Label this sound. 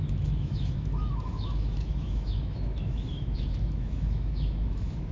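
bird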